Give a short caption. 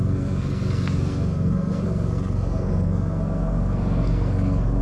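A steady low hum and rumble with no clear change.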